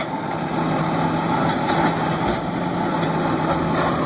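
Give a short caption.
Automated side-loader garbage truck running at the curb, its engine and hydraulics working as the side arm lifts a wheeled trash cart and tips it into the hopper.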